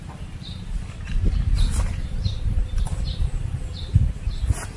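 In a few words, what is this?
wind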